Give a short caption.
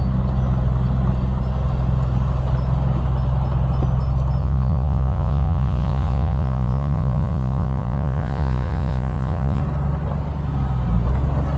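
Diesel engine of heavy earthmoving equipment running steadily under work.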